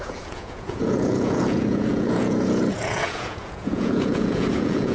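A netted honey badger giving two long, harsh growls, the second a little shorter, with a short pause between them.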